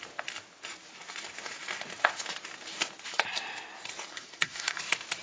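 A sheet of white paper being folded and creased by hand: irregular crinkling and rustling, with scattered sharp crackles as folds are pressed.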